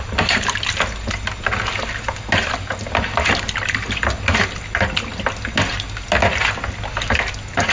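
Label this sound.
water pouring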